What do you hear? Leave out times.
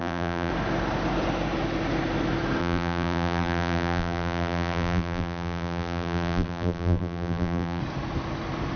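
2013 Ford Mustang Boss 302's 5.0-litre V8 idling steadily with the hood open.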